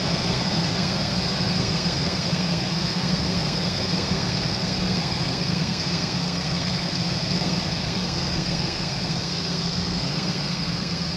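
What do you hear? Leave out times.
2003 Ford Expedition's 5.4 L V8 idling steadily under an open hood, with a steady high-pitched whine over the engine note.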